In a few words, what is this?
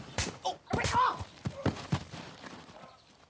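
slap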